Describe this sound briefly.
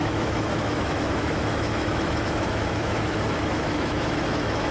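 V/Line VLocity diesel multiple unit's underfloor diesel engines running as the train moves slowly along the platform: a steady drone with a held hum.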